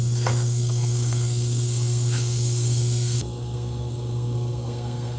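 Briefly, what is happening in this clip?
Carbonated cider hissing as it heats toward a simmer in a pot, over a steady low hum.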